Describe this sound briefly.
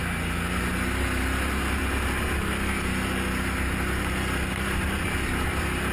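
Can-Am quad's V-twin engine running steadily at low riding speed, its pitch shifting as the throttle changes.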